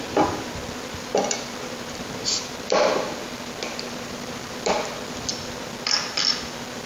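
A bottle opener worked onto the crown cap of a glass beer bottle and prising it off: a series of sharp metal-on-glass clicks and knocks, the loudest snap about three seconds in. Further light knocks of the cap and bottle being set down on the wooden table follow.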